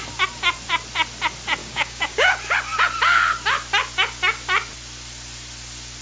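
High-pitched rhythmic laughter, about four "ha"s a second, breaking into a longer squeal about three seconds in and stopping about five seconds in. A steady low hum runs under it, then the sound cuts off near the end.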